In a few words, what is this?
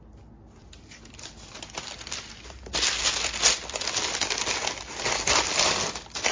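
paper wrap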